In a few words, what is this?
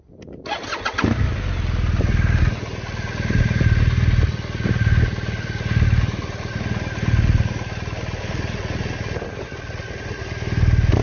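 motorcycle engine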